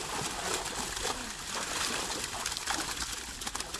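Water splashing and sloshing as netted fish thrash in the shallow pond, with a flurry of sharper splashes near the end. Low wavering calls recur in the background.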